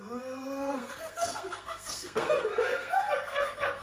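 Several men laughing together: a long drawn-out voice at the start, then louder, choppy bursts of laughter from about two and a half seconds in.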